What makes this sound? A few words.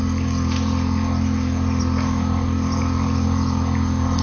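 crop sprayer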